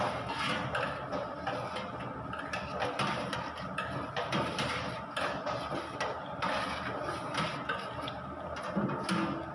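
Kitchen clatter: irregular sharp knocks and clicks, about one or two a second, over a steady background noise.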